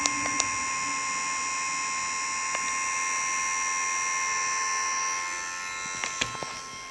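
YIHUA 8858-I handheld hot air gun running, its fan motor giving a steady hum with high steady tones, the newly fitted heating element working. The sound softens near the end, with a few light handling clicks.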